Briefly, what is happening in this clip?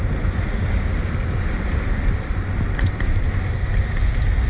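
Wind buffeting a body-worn camera's microphone at skiing speed, a steady low rumble, mixed with the hiss and scrape of skis on hard, icy piste snow.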